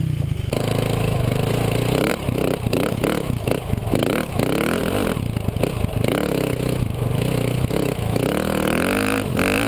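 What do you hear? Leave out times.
KTM 450 single-cylinder four-stroke dirt bike engine heard close up from its rear fender, revving up and down as the bike rides a bumpy trail, with rattling and scraping from the ride.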